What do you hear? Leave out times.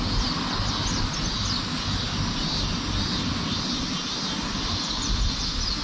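Outdoor ambience: wind rumbling on the microphone, with short high bird chirps now and then over a steady high background hiss.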